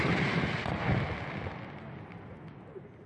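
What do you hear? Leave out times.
Aerial fireworks display: a dense barrage of shell bursts with rapid crackling.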